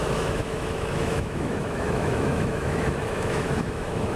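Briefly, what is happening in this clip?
Yamaha XSR700 parallel-twin engine running steadily at road speed, largely covered by heavy wind noise buffeting the microphone.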